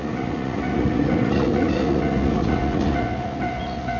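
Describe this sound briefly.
Electric commuter train passing close by over a level crossing, wheels clattering rhythmically over the rail joints, while the crossing's warning bell rings steadily.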